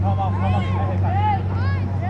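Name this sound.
voices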